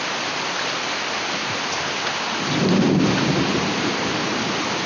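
Steady hiss of rain from a thunderstorm, with a brief low rumble of thunder about three seconds in that swells and fades within about a second.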